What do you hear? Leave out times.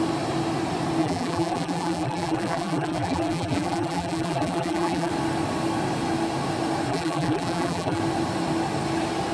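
Vertical lathe running, its table turning a submersible pump casing while the tool machines the rim: a steady machine noise with a constant hum.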